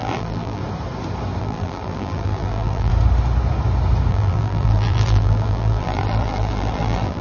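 Steady low rumble of a vehicle cabin on the move, growing louder about two and a half seconds in.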